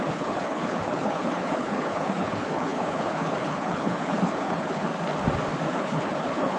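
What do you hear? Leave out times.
Shallow river water rushing steadily over rocks and riffles.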